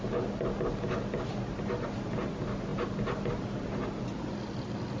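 Pen scratching on a paper notepad in short, irregular strokes, faint, over a low steady room hum.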